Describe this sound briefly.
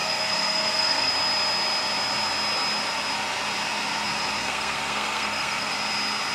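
IKAWA Home hot-air coffee roaster running while roasting a batch of green beans. Its fan makes a steady, rushing whir, with a constant low hum and a thin high whine over the air noise.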